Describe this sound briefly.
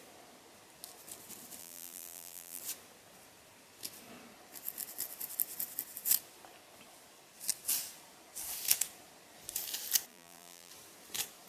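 Long fingernails scratching through hair on a dandruff-flaked scalp: clusters of quick, dry, high-pitched scratching strokes with short pauses between.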